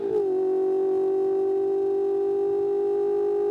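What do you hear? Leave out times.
A 2019 Mazda MX-5 RF's 2.0-litre four-cylinder engine pulling hard at a nearly steady pitch.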